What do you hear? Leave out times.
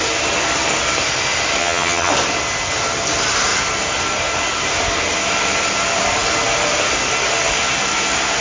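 Samsung Jet VS70 cordless stick vacuum running steadily, its motorized brush roll spinning, with a steady motor whine over the rush of air.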